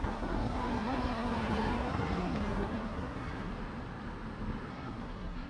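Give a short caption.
A car overtaking from behind.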